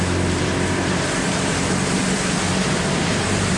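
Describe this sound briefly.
1978 Evinrude 85 HP two-stroke V4 outboard running steadily as it moves the boat.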